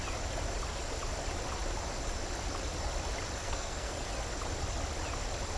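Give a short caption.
Steady rushing and splashing of water cascading over rocks.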